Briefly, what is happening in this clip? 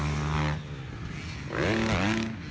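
Dirt bike engines revving out and dropping back through the gears on a motocross track.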